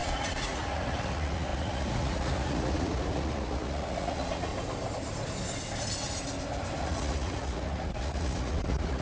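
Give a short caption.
Intermodal freight cars carrying highway trailers on flatcars rolling past close by: a steady heavy wheel rumble with clickety-clack over the rail joints.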